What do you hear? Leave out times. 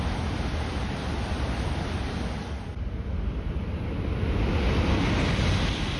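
Shinkansen bullet trains passing at high speed, one after another: a loud, steady rush of air and wheel-on-rail noise.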